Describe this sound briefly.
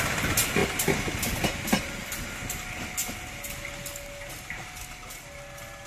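CC 201 diesel-electric locomotive hauling a single passenger coach passing close by, its wheels clicking over the rail joints.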